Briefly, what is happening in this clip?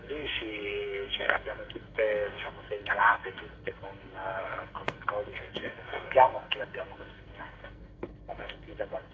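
A person talking over a telephone line.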